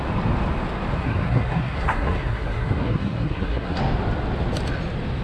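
Steady low rumble of city street traffic, with a taxi passing close by. A brief high toot sounds about one and a half seconds in.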